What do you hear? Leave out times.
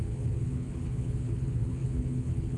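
Turboprop engine and propeller heard from inside the airliner's cabin, running steadily at low power while the plane taxis after landing: a loud, even drone with a low hum and several steady tones.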